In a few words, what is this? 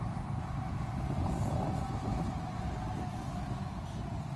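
go-kart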